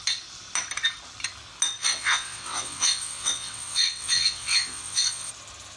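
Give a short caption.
A metal spoon clinks sharply over and over against a glass bowl as grated onion is scraped out into hot oil, with a light frying sizzle underneath.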